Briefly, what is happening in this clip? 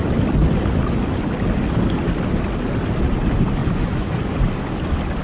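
Steady rain with thunder rumbling low.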